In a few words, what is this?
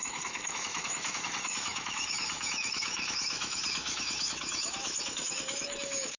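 level crossing alarm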